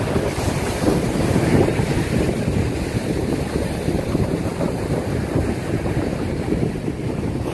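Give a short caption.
Wind blowing across the microphone over the steady wash of surf breaking on the beach.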